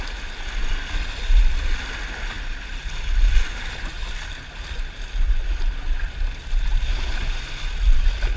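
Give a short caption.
Whitewater of a rain-swollen river rushing and splashing around a kayak running rapids, with low, uneven buffeting on the microphone.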